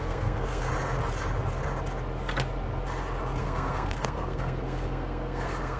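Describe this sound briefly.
Marker pen scratching across brown paper in short inking strokes, with a few light clicks of the pen against the sheet. A faint steady hum runs underneath.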